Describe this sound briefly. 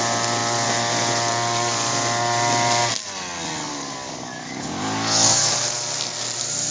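Europa Hilt EH4300 (TB43) backpack brush cutter's two-stroke engine running at steady high revs, spinning a 2.4 mm nylon-line trimmer head through grass.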